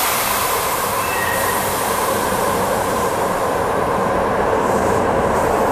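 Osaka Metro 80 series linear-motor subway train running along an underground station platform: a steady rush of wheel and running noise, with a brief faint squeal about a second in.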